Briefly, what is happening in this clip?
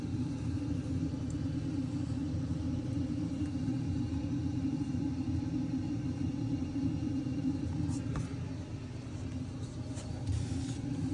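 Steady low machinery rumble and hum, with a few faint clicks.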